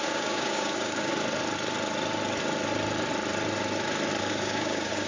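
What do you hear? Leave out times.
Ariens snowblower engine running steadily as the machine clears and throws snow.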